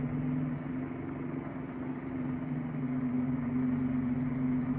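Steady low hum of a small electric motor with two steady low tones, the sound of a tumbler cup turner spinning the cup.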